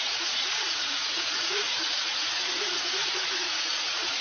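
Handheld electric grinder stripping old paint off a steel trike frame down to bare metal: a steady hiss of grinding with a motor hum that wavers up and down in pitch.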